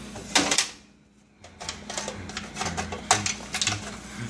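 A clear plastic bag of loose rifle cartridges crinkling, with the cartridges clinking together inside, as it is handled and pulled off a wire fridge shelf. A loud crinkle about half a second in is followed by a short hush, then a busy run of rustling and clicking.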